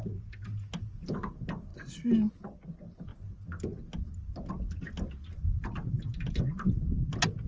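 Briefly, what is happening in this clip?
Scattered clicks and knocks from gear handled aboard a small fishing boat, over a steady low hum.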